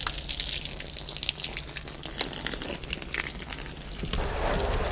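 Water from a garden hose splashing and trickling over a pickup's painted body, with a steady low hum underneath. It grows louder about four seconds in.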